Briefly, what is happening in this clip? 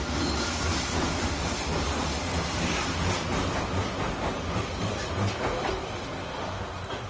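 Odakyu Romancecar express trains passing through the station without stopping, with running rumble and wheel clatter.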